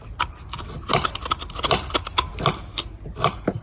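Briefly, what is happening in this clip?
Knife cutting firm raw quince by hand.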